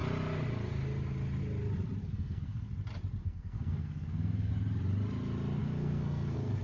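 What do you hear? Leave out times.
Polaris RZR XP 1000 side-by-side's twin-cylinder engine running while it plows snow and drives up close.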